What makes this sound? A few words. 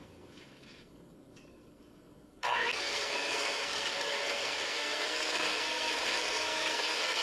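hand mixer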